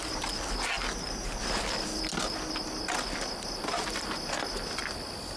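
Crickets chirping steadily in a continuous high-pitched trill, with about six short clicks and scuffs scattered through.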